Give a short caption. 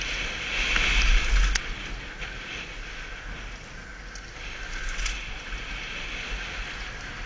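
Mountain bike ridden fast down a dirt trail: wind buffeting the microphone and tyre noise on dirt.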